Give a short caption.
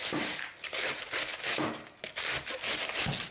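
Kitchen knife shredding a head of cabbage on a cutting board.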